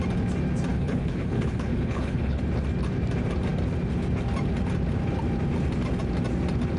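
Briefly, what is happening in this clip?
Airbus A350-900 cabin while taxiing.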